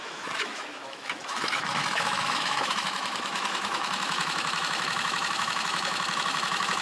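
Small outboard motor on an inflatable dinghy running. It comes in about one and a half seconds in, loudest for a moment, then settles into a steady run with a fast, even pulse.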